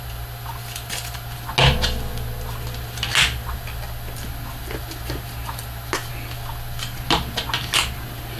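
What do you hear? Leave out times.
Irregular sharp clicks and taps from trading cards being handled and sorted on a table.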